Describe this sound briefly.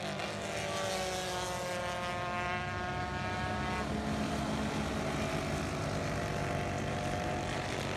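Several classic racing motorcycle engines run at high revs on the circuit, their sounds overlapping. The pitch steps up and down with gear changes and slides down as bikes pass.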